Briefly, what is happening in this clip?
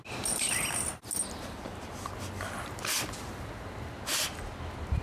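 A dog rolling about on its back in grass.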